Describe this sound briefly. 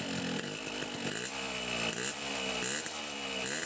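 Two-stroke motorcycle engine, warmed up, idling through a Boban C33 exhaust.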